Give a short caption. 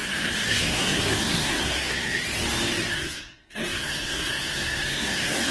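Brushless electric track-drive motors and gearboxes of a 1:14 RC Volvo EC160E excavator whining as it drives forward and back and steers, with proportional control. The whine comes in a series of runs separated by short stops.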